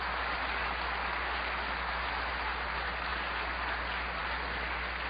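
Audience applauding: a hall of seated people clapping at a steady level.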